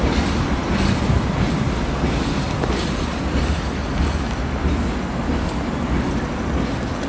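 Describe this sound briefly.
A freight train of empty flat wagons rolling slowly past, its wheels clicking over the rail joints.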